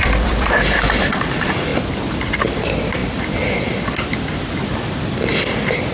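Lego pieces being handled: faint, scattered clicks and light taps of plastic parts.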